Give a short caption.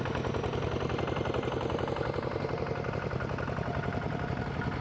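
Single-cylinder diesel engines of several two-wheel walking tractors (Kubota ZT120 type) running steadily under load as they pull loaded trailers past, one after another.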